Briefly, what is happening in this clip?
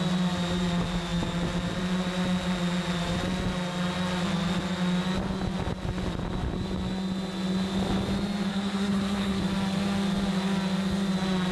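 Multirotor drone's electric motors and propellers.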